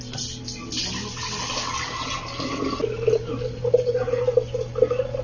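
Liquid poured through a mesh strainer into a large glass jar, splashing at first. In the second half a steady hollow tone from the filling jar comes up over the pour.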